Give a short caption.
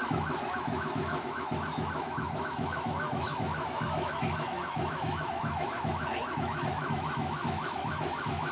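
Siren wailing up and down in quick repeated cycles, steady and loud.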